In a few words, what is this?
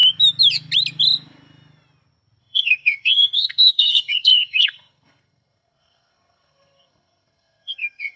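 magpie-robin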